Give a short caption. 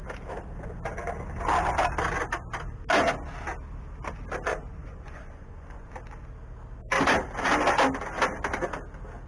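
Aluminum scrap and a rake being pulled out of a plastic trash bin and handled. There are several bursts of clattering and scraping over a steady low rumble.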